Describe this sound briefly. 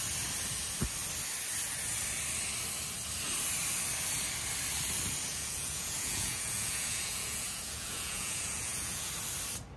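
Compressed-air paint spray gun spraying, a steady hiss of air and atomised paint.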